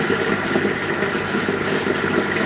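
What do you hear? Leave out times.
Aquarium air stones bubbling steadily, a continuous stream of air bubbles rising through the tank water.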